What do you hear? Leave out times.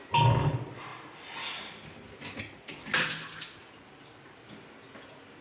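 Water sloshing and plastic clattering as a top-loading twin-tub washing machine is handled to drain the finished wash.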